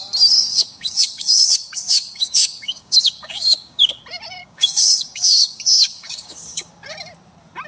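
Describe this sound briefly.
Newborn macaque screaming: long runs of rapid, shrill, very high-pitched cries.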